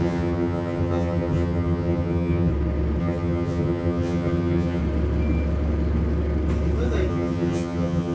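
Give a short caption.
Cabin sound of a London double-decker bus: the drivetrain hums and shifts in pitch while moving.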